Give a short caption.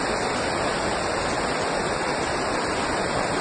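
Steady, even hiss like static, with no machine rhythm or motor tone in it.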